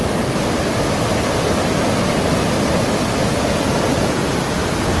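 Whitewater of a small mountain river tumbling over a boulder cascade: a steady rushing noise.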